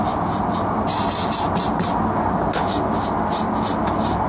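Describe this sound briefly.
A bristle paintbrush scrubbing and dabbing oil paint in short, quick scratchy swishes.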